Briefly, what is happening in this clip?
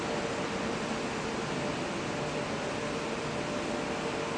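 Stork TM410 six-cylinder diesel engines running steadily in their engine room, producing a loud, dense mechanical din with a few steady whining tones in it.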